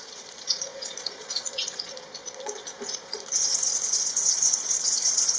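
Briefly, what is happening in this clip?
Thick chicken curry gravy simmering in a pan: a steady sizzle with scattered bubbles popping.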